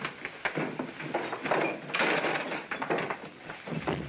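A short scuffle on an old film soundtrack: a quick, irregular run of thuds, knocks and shuffling.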